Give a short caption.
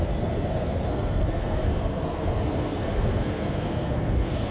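Airbus A321-231's IAE V2500 turbofan engines running steadily at low taxi power as the airliner rolls off the runway after landing.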